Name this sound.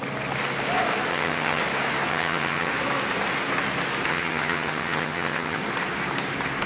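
applause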